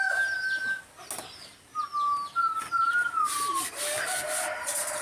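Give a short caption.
Roosters crowing several times in succession, each crow a long pitched call. A few sharp knocks come in between.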